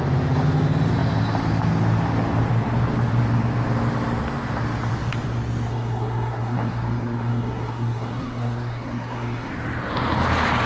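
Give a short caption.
A motor running steadily with a low, even hum.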